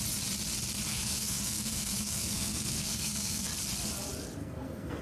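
Wagyu steak sizzling in fat on a teppanyaki griddle, a loud, dense hiss that dies down about four and a half seconds in.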